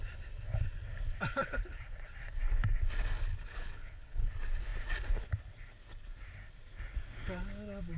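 Skis sliding and scraping over firm snow, a rough hiss with small clicks that is strongest in the middle seconds, over a low wind rumble on the microphone. A voice is heard briefly about one and a half seconds in and again near the end.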